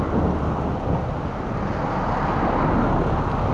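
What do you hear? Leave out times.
Outdoor background noise.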